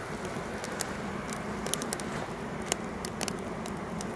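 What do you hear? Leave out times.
Wood fire crackling in a cinder-block rocket stove, with frequent sharp pops and snaps.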